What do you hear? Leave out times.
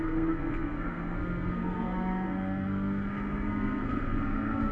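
Toyota Starlet EP91 race car's 1.3-litre 4E-FE four-cylinder engine, heard from inside the stripped, roll-caged cabin, accelerating in gear.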